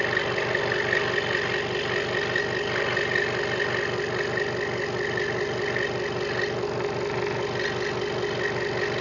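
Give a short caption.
Hegner Multicut 2S scroll saw running, its blade cutting a thin wooden piece with a steady hum and rasp.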